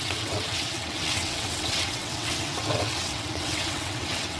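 Wooden spatula stirring green beans and sliced onions in oil in a metal kadhai, with repeated scraping strokes over a steady sizzle as the vegetables fry with turmeric and salt.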